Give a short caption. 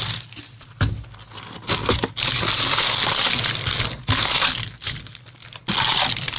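Plastic wrapping on a box of baseball card packs being torn open and crinkled, in a string of short rustling tears with brief pauses between them.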